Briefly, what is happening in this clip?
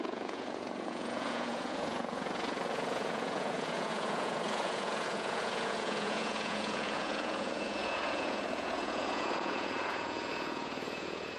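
Westland Wildcat helicopters flying a display pass overhead: loud, steady rotor noise with a high turbine whine from the turboshaft engines.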